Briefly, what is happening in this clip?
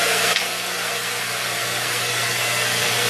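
Sears Craftsman 12-inch radial arm saw running steadily with a dado blade fitted, cutting rabbets for tenons on the ends of wooden hive-frame top bars. A steady motor hum and blade noise with a couple of brief dips.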